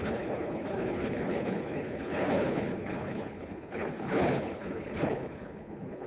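A plastic tarp rustling and crinkling as it is handled and draped over a standing horse's back, rising in louder swells three times in the second half.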